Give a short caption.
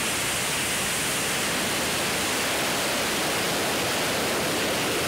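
Loud, steady rush of freefall wind over a camera's microphone during a skydive.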